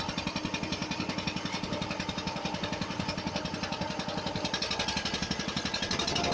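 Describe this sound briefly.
A small wooden boat's engine running steadily close by, a fast hammering chug.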